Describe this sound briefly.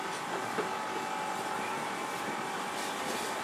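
Steady mechanical drone of an engine or motor, with several light knocks of a knife cutting through stingray wing onto a wooden chopping block.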